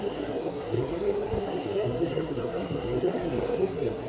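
R160 subway train moving along the station platform: a steady rumble of wheels on rail, with a faint high whine above it.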